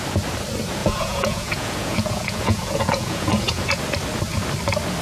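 Scattered faint clicks and ticks, irregular at about one or two a second, the sharpest a little under one and a half seconds in, over a low steady background hiss.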